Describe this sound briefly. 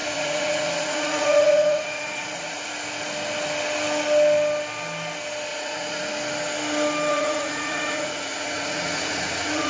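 CNC router spindle carving a floral relief into a wooden door-frame panel: a steady machine whine with the rasp of the bit cutting wood.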